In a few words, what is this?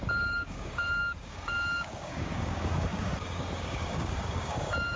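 reversing alarm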